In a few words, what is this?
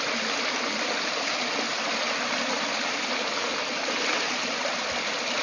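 river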